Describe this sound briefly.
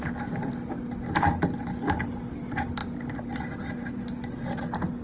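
Fingers picking and tugging at a plastic doorbell-camera housing to pull its cable free: scattered small plastic clicks and scratches.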